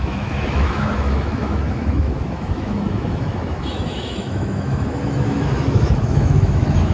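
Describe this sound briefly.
City street traffic heard from a moving motorcycle: a steady rumble of engines and road noise that builds slightly.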